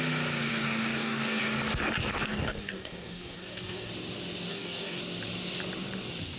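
Jet boat engine running hard with rushing water and spray around the hull. The engine note eases back about two and a half seconds in and starts to climb again near the end.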